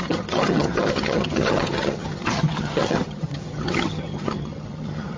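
Hands rummaging through a cluttered cabinet shelf: irregular knocks, clatter and rustling as cassette tape cases, small boxes and a paper bag are moved about, over a steady low hum.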